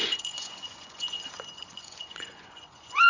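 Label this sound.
dog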